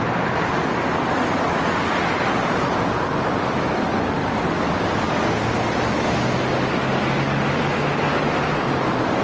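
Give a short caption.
A train passing over a level crossing: a steady rumble and clatter of wheels on the rails.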